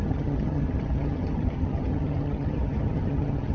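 Inside the cab of a heavy truck cruising on a highway: a steady low engine drone mixed with road noise, unchanging throughout.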